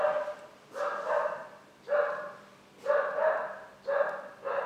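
A dog barking over and over, about once a second, with six barks in a row.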